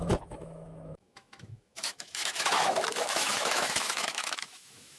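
A car tyre rolling over plastic drink pouches, with two sharp pops over a low engine hum in the first second. After a break, a tyre crushes a slab of ice and plastic cups in a long, dense crackling crunch lasting about two and a half seconds.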